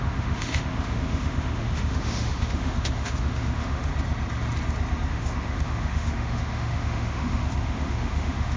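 Mitsubishi G510L small single-cylinder engine running steadily on a crawler carrier, with a fast, even low throb and a few light rattling clicks.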